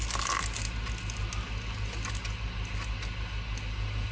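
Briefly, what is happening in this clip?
Small handling noises at a workbench.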